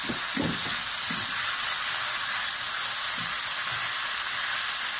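Sliced bell peppers, onions and tomato paste sizzling steadily in a frying pan over high heat, stirred with a spatula, with a few brief scrapes in the first second or so.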